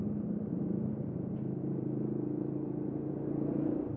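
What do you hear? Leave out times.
Honda Tiger 2000's single-cylinder engine running while the motorcycle is ridden along a road.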